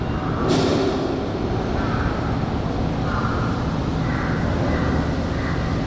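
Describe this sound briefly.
Harbour ambience.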